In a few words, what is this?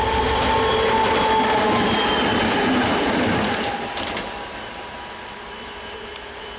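diesel locomotive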